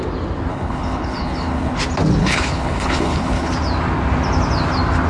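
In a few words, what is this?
coffee mug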